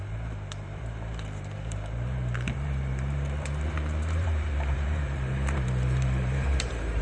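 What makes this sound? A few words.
vehicle engine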